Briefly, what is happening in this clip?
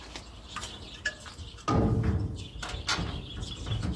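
Radiator being worked by hand down into its radiator support.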